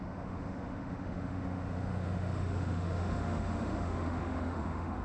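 Concrete mixer truck driving past on a road, its diesel engine running with a deep, steady note over road traffic noise. The sound grows loudest about three to four seconds in as the truck passes.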